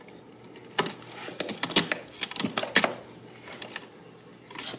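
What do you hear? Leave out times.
A Ragdoll kitten's paws and claws scrabbling, tapping and scratching on a cardboard box and a sisal scratching post.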